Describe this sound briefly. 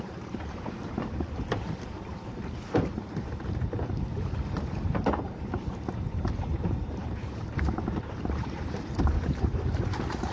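Wind buffeting the microphone and choppy waves splashing against a small open boat.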